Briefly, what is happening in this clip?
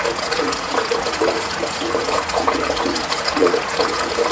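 Steady rain with many small drips pattering on a wet tiled roof and gutter.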